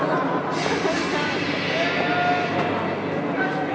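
A crowd of onlookers talking over one another, with one drawn-out voice held on a single pitch around the middle.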